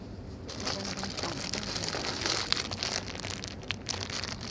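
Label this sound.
plastic bag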